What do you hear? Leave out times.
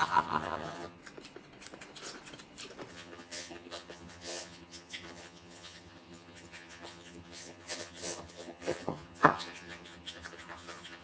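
Eating at a table: scattered small clicks and clinks of chopsticks against bowls and dishes.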